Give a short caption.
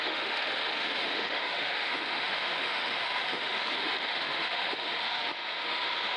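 Engines of a procession of vintage tractors running steadily as the tractors drive slowly past one after another.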